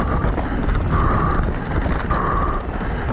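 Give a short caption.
Mountain bike ridden fast down a dirt trail.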